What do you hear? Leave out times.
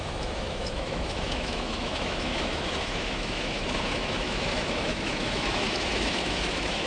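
00 gauge model freight train running on the track: a steady rattling hiss of small wheels on rail.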